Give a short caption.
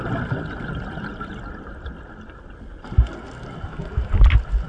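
Scuba diver breathing underwater through a demand regulator.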